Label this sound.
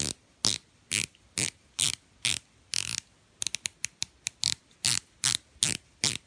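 watch bezel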